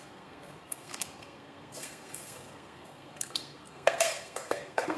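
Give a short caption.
A plastic lid clicking shut on a glass food container, a few knocks of containers being handled.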